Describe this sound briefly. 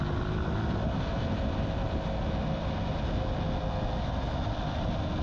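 Archive Motor AM60 125cc motorcycle engine running under way.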